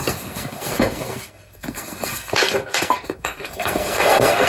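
Canvas army haversack being handled and its flap pulled open: cloth and strap rustling, with a few light knocks as the packed items shift.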